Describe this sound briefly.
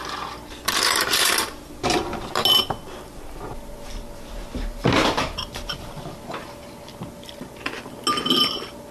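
Metal spoon clinking against a ceramic cereal bowl and the bowl knocking on a wooden table, in scattered short sounds, two of them ringing briefly. A faint steady hum sits underneath.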